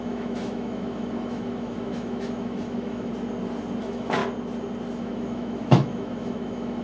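Things being handled while someone hunts for a jar: a scuffing clunk about four and a half seconds in and a sharper, louder knock about six seconds in, over a steady hum.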